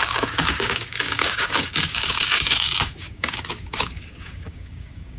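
Paper sticker sheet being handled and a sticker peeled off its backing: crackly rustling and peeling for about four seconds, then it stops.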